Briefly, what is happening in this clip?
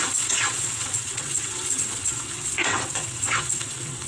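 Ground tomato and onion masala sizzling in hot oil in a nonstick frying pan while a spatula stirs it, with irregular scrapes and taps of the spatula against the pan.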